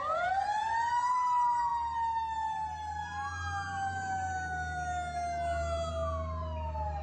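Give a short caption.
Fire engine sirens.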